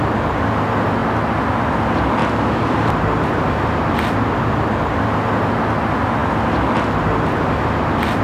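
Steady outdoor ambience of distant road traffic: an even hum of cars, with a few faint short high-pitched sounds.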